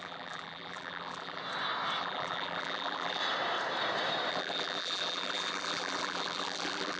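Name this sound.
jet airliner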